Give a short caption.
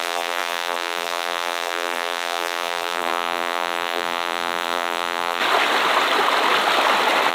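A shallow, rocky river runs over stones with a steady rushing babble.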